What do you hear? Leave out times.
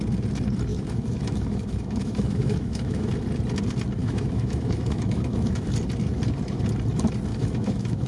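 Inside the cabin of a ZAZ-968M, its rear-mounted air-cooled V4 engine running steadily under way, with tyre noise from the snowy dirt track.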